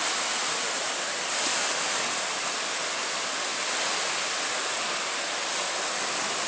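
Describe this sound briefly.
Steady rush of surf breaking and washing up a sandy beach.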